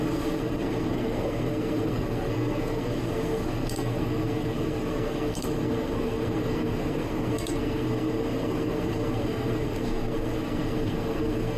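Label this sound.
computer mouse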